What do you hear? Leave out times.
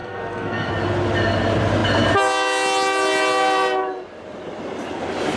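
Locomotive horn on a Norfolk Southern local freight led by EMD yard switchers.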